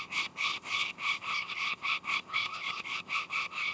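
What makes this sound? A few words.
falcon chick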